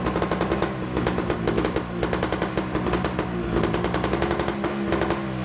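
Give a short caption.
Montesa 260 trials bike's two-stroke single-cylinder engine running just after a cold start, its rebuilt engine firing in rapid pulses.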